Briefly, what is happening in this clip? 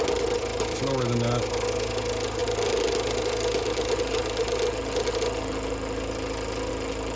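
Wood lathe running with a steady hum while the motorised cutting head of a Sorby RS-3000 ornamental turning device is advanced into the spinning dry wood, cutting a decorative pattern.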